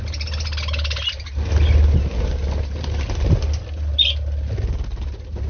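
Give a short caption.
Budgerigars chattering and chirping over a strong low rumble.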